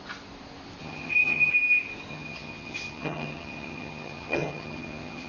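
Aftermarket car alarm on a Toyota Vios giving a high-pitched confirmation beep, under a second long, about a second in, in response to the key fob. Two short dull thumps follow, about a second apart.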